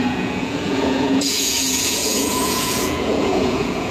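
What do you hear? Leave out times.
Red DB S-Bahn electric multiple unit passing close by, its drive giving several steady whining tones over the rumble of wheels on rail.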